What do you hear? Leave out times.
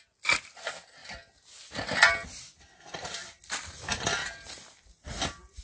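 Metal shovel blade scraping and jabbing into stony, gravelly earth in irregular strokes.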